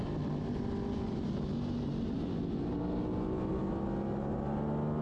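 Onboard sound of an Aprilia sport bike's engine running at high revs on a racetrack. Its pitch holds level at first, then climbs steadily through the second half as the bike accelerates.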